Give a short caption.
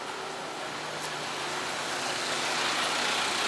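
Street traffic.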